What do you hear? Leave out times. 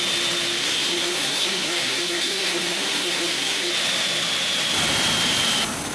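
Boeing 747-8F's four GEnx jet engines running at low power: a steady noise with a hum and a high whine.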